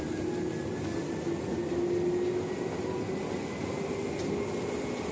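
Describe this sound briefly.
Electric train heard from inside the carriage: a steady rumble of wheels on track.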